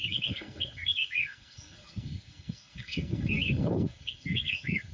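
Several caged songbirds chirping and twittering in quick short calls. A louder low rustling noise swells about three seconds in and fades about a second later.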